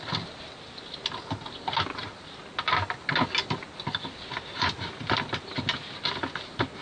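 Irregular light clicks and taps as a circular fluorescent tube is handled and fitted back into its clips on a ceiling light fixture, with one sharper knock about four and a half seconds in.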